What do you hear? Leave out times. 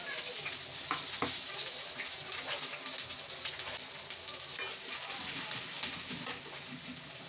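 Sliced shallots, garlic and chillies sizzling in hot oil in a metal wok, stirred with a metal spoon that clicks and scrapes against the pan now and then.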